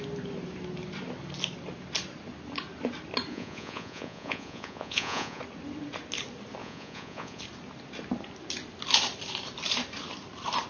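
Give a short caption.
Close-miked chewing and biting of a deep-fried samosa: many short crunches and mouth clicks at irregular intervals.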